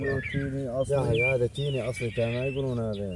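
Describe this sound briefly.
A man's voice chanting in long, drawn-out, wavering notes, with small birds chirping in the background.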